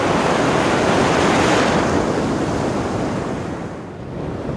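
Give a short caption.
Tropical ocean surf: waves breaking and washing up a beach, swelling and ebbing.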